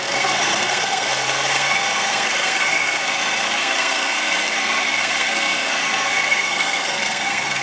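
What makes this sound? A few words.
electric motor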